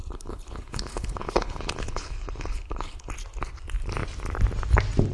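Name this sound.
kitten eating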